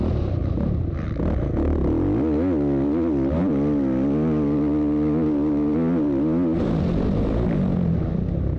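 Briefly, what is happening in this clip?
Motocross bike engine heard loud and close from the bike itself, revving hard and backing off again and again, its pitch climbing and falling several times as the rider accelerates and slows around the track.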